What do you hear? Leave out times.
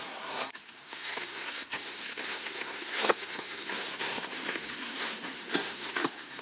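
A small dog digging and scratching at a nylon down sleeping bag: the slick shell crinkles and rustles in quick irregular scrapes.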